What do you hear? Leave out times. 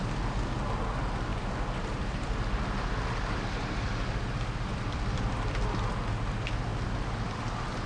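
Steady, even hiss of outdoor background ambience.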